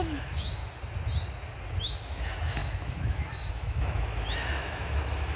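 Small birds calling, with many short high chirps and a quick run of repeated notes about two and a half seconds in, over a steady low rumble.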